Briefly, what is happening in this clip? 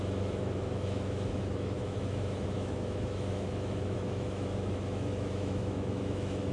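Motorboat engine running steadily under way, a constant hum with rushing water and wind noise over it.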